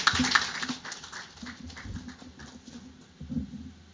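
Irregular light taps and knocks that thin out after about a second and a half, over a faint steady low hum.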